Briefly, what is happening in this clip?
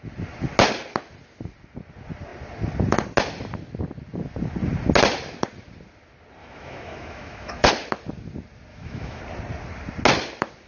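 A 25-shot, 200-gram consumer firework cake (Alien Fireworks' She's Packing Heat) firing shot after shot.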